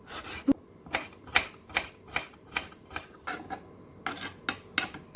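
Kitchen knife chopping on a cutting board, slicing seasoning ingredients in a steady rhythm of about two to three cuts a second.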